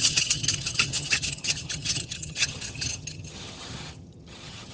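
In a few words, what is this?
fish handling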